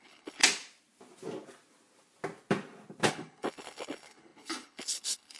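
Plastic laptop case being handled and turned around on a wooden tabletop: a few separate sharp knocks, the loudest one under half a second in.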